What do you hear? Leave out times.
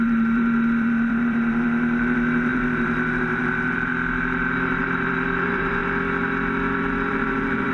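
Triumph Speed Triple RS 1050's three-cylinder engine running steadily under way, heard from on the bike.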